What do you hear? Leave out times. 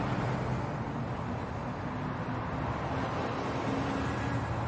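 City street traffic with vehicle engines running.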